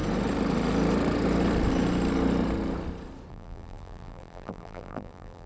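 A boat on choppy open water: wind and water noise with a low droning rumble. It drops off sharply about three seconds in, leaving quieter water sounds and a few faint clicks.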